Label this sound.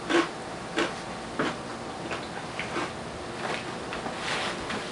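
handling noises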